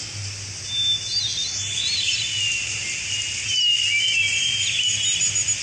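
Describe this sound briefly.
Small birds chirping and whistling in short phrases over a steady high hiss: a nature ambience of birdsong.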